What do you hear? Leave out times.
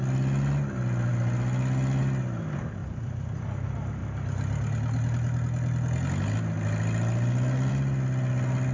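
Fishing boat's engine running loudly.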